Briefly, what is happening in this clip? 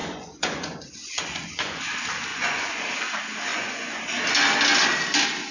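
Hand tapping and pressing a ceramic wall tile into soft cement mortar: a run of sharp, irregular knocks.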